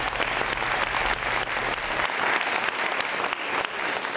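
Hall audience applauding, many hands clapping in a steady, dense patter.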